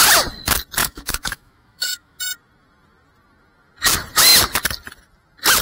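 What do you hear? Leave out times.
FPV quadcopter's brushless motors whining hard with shifting pitch.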